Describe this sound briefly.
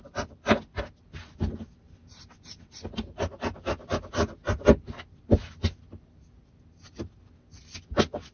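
Scissors snipping through the seam allowance of a sewn fabric piece: runs of quick, short cuts with brief pauses between them, as the seams are trimmed back and the corners clipped.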